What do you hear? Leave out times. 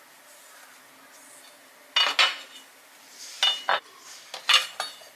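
Chef's knife chopping tomato on a bamboo cutting board.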